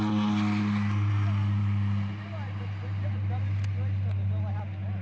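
Propeller airplane engine running with a loud, steady low hum. It eases off about two seconds in and carries on more quietly.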